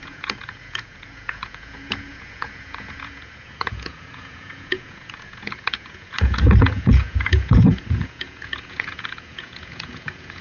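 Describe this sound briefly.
Raindrops ticking irregularly on the helmet or camera, many small sharp ticks.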